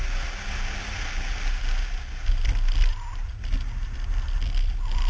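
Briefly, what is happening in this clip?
BMW E30 318is's four-cylinder engine driven hard through a rallysprint course, with wind buffeting the microphone mounted outside the car.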